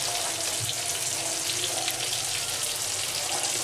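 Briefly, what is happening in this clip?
Fish pieces frying in hot oil in a pan: a steady, dense sizzle.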